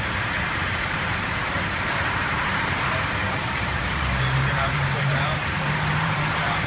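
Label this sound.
road traffic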